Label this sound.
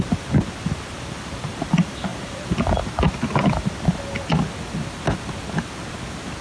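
clicks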